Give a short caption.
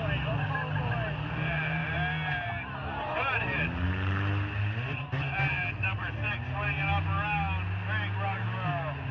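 Several demolition derby cars' engines revving, their pitch rising and falling again and again with overlapping throttle blips.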